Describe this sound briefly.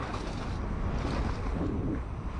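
Mountain bike riding fast down a dirt trail, heard from a camera on the rider: wind buffeting the microphone over the rumble of tyres on loose dirt, with the bike knocking and rattling irregularly over bumps and landings.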